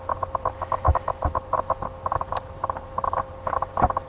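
A computer mouse being worked: a rapid, irregular run of faint small clicks, several a second.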